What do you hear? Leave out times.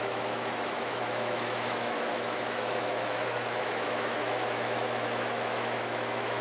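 Large vane axial flow fan running at steady speed: a loud, constant rush of air over a low hum with several steady tones above it.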